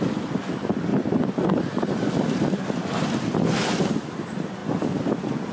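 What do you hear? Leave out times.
City bus in motion heard from on board.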